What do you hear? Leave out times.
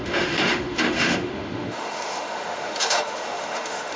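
Steel square tubing and hand tools handled on a steel welding table.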